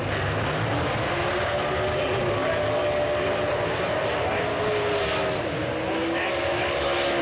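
Drag racing car's V8 engine held at high revs through a burnout, the rear tyres spinning. The pitch holds steady with a slight waver, dips briefly past the middle, and the engine is shut off abruptly near the end.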